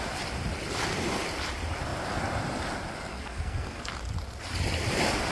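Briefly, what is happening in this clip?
Small Baltic Sea waves breaking and washing up a pebbly shore.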